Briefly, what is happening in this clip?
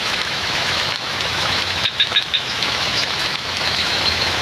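Steady heavy rain falling on forest foliage.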